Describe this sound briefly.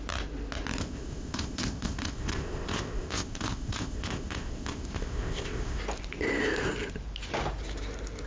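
A loose jacket zipper handled close up.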